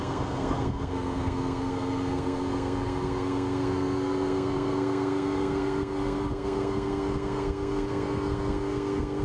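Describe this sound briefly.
Suzuki GSX-R1000 inline-four engine, heard from the rider's position, running at a steady part-throttle cruise.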